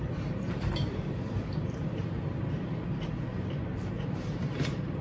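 A steady low background hum, with a few faint light clicks of a fork against a dinner plate as a person eats.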